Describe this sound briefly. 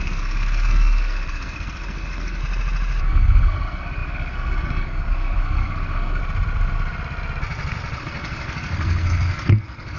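Go-kart engines running on a kart track, heard from the driver's seat as a steady low rumble, changing abruptly where the footage is cut.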